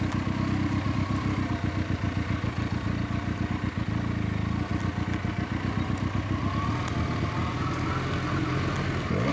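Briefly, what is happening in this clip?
Benelli TNT 300's parallel-twin engine running steadily while riding along a rough dirt track.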